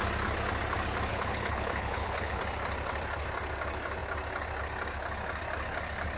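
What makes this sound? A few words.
truck engine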